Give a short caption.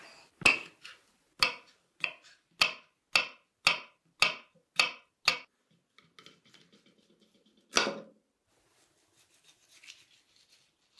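Kitchen utensils knocking.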